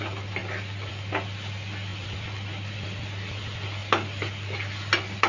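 Chopped onion, capsicum and spices frying with a steady, soft sizzle in a metal kadhai. A metal spoon scrapes and clicks against the pan a few times, mostly in the second half, under a steady low hum.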